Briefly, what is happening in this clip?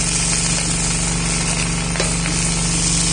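Small whole fish sizzling steadily as they fry in hot oil in a pan.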